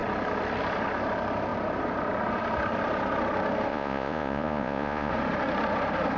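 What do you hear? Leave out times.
Air ambulance helicopter's turbine engines and rotor running steadily with a whine as it lifts and climbs away.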